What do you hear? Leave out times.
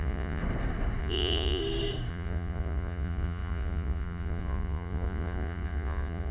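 Honda Click 125i scooter's single-cylinder engine running steadily on the move.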